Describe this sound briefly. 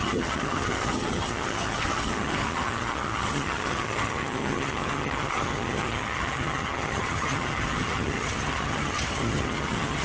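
Hurricane wind and rain rushing steadily, with gusts buffeting the microphone in a heavy rumble.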